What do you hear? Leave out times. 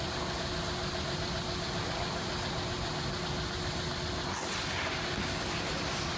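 Steady hum of an ice rink's machinery and air handling.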